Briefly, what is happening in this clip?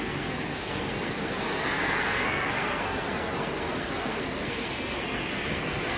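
Steady road traffic noise.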